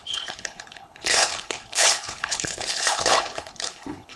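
A trading card pack's wrapper being torn open and crumpled by hand: a run of crinkling and crackling, loudest from about a second in until near the end.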